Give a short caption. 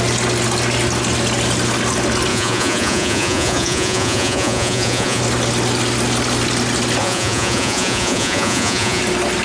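Water trickling and dripping through the PVC pipe columns of a vertical hydroponic garden, with a low steady hum underneath.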